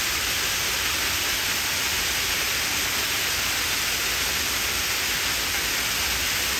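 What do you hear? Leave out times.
Steady, even hiss of a small terraced ribbon waterfall, about 10 m high, splashing down layered rock ledges.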